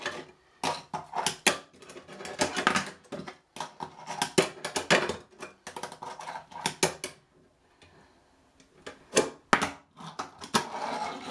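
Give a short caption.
29 mm Tech Deck fingerboard worked by fingers on a stone countertop and a plastic ramp-and-rail obstacle: rapid clacks of the small board popping and landing, with scraping runs between them.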